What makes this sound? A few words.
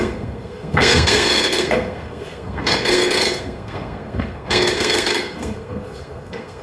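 floor jack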